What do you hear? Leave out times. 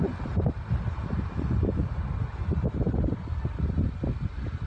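A car driving, heard from inside.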